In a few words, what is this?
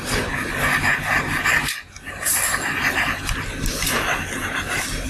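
stylus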